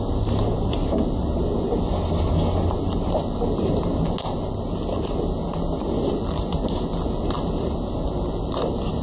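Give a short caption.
A square of origami paper being folded and creased by hand.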